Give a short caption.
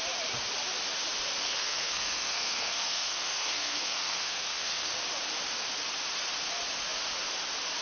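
Tall indoor waterfall pouring down a plant-covered artificial mountain: a steady, even rushing noise. Faint voices of people talk over it now and then.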